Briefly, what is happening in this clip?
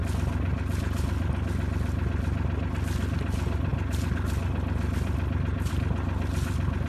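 Boat engine running steadily, a deep even drone with faint clicking and clatter over it.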